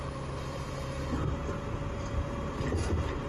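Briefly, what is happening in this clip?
Mack LR refuse truck's engine pulling away.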